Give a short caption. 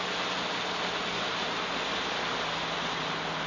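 Sea Ray 175 bowrider's sterndrive engine running under way, mixed with a steady rush of water and wind noise.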